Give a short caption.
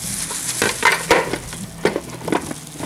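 Glass lid knocking and scraping against the rim of a stainless steel steamer pot in a run of irregular clicks and clanks as it is pressed down; it will not seat because a whole fish inside is too big for the pot.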